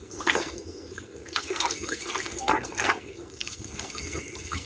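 Small waves lapping and splashing faintly and irregularly against the hull of a boat at sea.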